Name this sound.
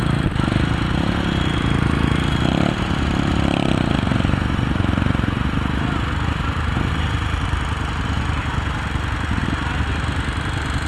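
motorcycle engine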